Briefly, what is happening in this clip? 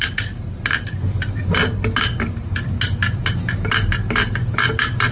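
Kitchen knife blade clinking and tapping against the inside of a clear tumbler as it stirs chunks of beetroot in water.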